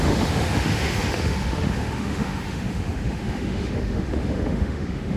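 Wind buffeting the microphone, with the steady wash of ocean surf on the beach behind it.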